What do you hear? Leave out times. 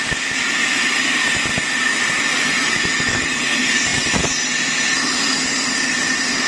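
Horizontal band sawmill cutting through a large log, running steadily with a constant high whine over a hiss of sawdust.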